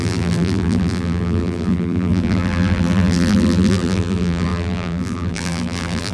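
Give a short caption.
Steady roadside traffic noise.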